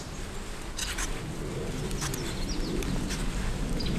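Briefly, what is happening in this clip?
Handling noise of tarred bank line being wrapped tightly around a green wooden stick: rustling with a few sharp clicks. A few short bird chirps sound behind it.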